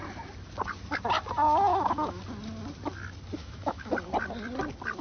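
A flock of chickens clucking while they feed, many short overlapping calls, with one louder warbling call about one and a half seconds in.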